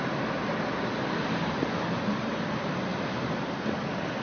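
Steady wash of city street traffic noise, with no single vehicle standing out.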